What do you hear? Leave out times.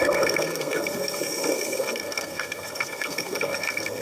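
Underwater sound picked up by a scuba diver's camera.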